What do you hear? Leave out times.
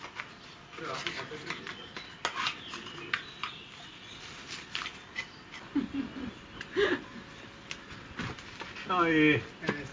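A quiet stretch with scattered small clicks and taps and a few brief, low voices.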